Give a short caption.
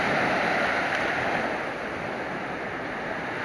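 Small waves breaking and washing up onto a sandy beach.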